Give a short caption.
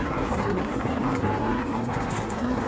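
Moving bus heard from inside: a steady engine hum under loud, even road and wind noise.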